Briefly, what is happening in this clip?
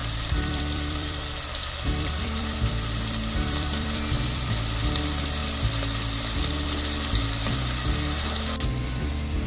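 Freshly added chopped onions sizzling as they fry in hot oil in a steel pot.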